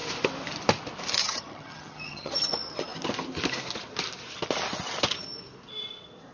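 Background sounds: scattered light clicks and knocks, two short bursts of rustling noise about one and a half and five seconds in, and a few brief high chirps.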